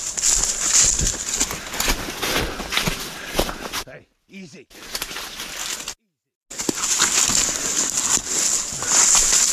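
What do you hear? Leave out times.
Footsteps crunching through dry leaf litter and brushing through woodland undergrowth, over a steady high-pitched hiss.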